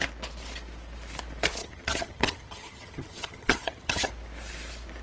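A deck of tarot cards being shuffled by hand: a run of irregular quick snaps and rustles as the cards slap and slide against each other.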